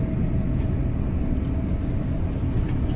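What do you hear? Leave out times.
Intercity bus running on the road.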